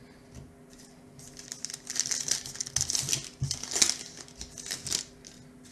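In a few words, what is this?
wrapper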